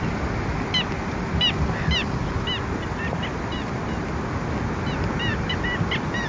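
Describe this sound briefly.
Small birds chirping in many short, high calls over a steady low rumble from a slowly moving train.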